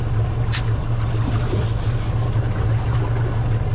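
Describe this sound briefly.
Boat engine running steadily, a low even hum.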